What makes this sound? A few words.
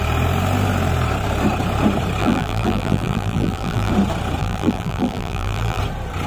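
tractor engine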